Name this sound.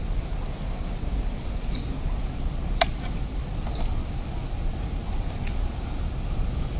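bird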